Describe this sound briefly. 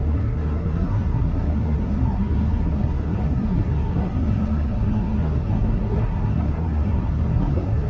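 Airbus A320 jet airliner climbing after takeoff: a steady low rumble of engines and airflow with faint held whining tones over it.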